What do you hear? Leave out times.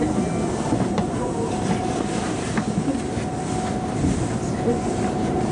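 Tokyu 3000 series electric train running on the rails, heard from inside the car. The wheels give a steady rumble, with a faint steady whine over it and a few sharp clicks over rail joints.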